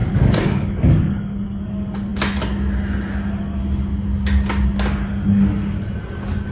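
Elevator floor buttons clicking as a finger presses them, several sharp clicks a second or two apart, over a steady low hum that starts about half a second in and stops near the end.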